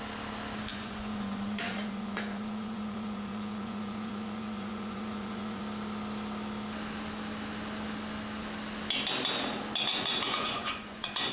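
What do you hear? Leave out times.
Cotton candy machine's spinning head running with a steady motor hum.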